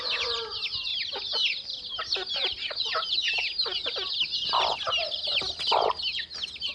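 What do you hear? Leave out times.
A brood of country chicken chicks peeping without a break, a dense stream of short, high chirps that each drop in pitch.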